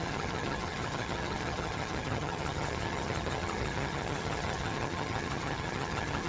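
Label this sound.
tractor engine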